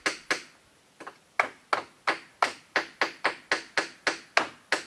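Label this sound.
hammer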